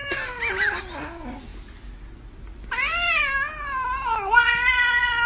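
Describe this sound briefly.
Domestic tabby cat yowling in two long drawn-out calls.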